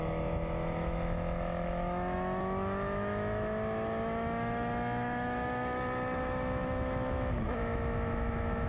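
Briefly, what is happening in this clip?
Honda CBR1000RR's inline-four engine running under way.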